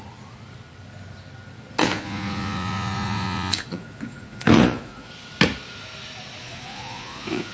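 Portable 2.5 kVA mini spot welder firing on two 0.5 mm steel plates: a click as the lever clamps the electrodes, then a steady mains hum from the welding transformer for about a second and a half while current flows. About a second after the hum stops comes a loud, sharp clack, then a lighter click.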